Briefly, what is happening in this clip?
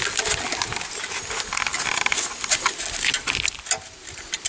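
Thin sheet-metal duct collar being handled and worked by hand, its fins bent out to hold it in place: scattered light metallic clicks and taps.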